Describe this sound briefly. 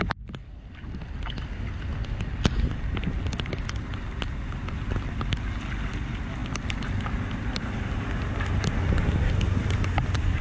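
A steady rush of flood water draining into a cleared curb-side storm drain inlet, with small splashes and wind buffeting the microphone.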